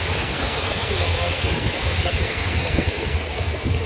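Water falling over a man-made rock-ledge waterfall: a steady, loud rush of splashing water.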